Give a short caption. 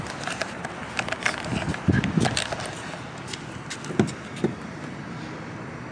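Steady outdoor background noise with scattered soft knocks and rustles from a hand-held camera being carried while walking.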